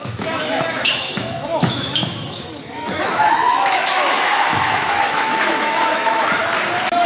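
A basketball bouncing on a hardwood gym floor as players move, with repeated sharp knocks and short high squeaks of sneakers, under players and spectators shouting.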